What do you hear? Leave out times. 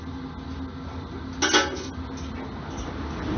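Steady low drone of a ship's engines and machinery. Over it come a few sharp clicks and knocks from fishing tackle being handled at the rod, three of them.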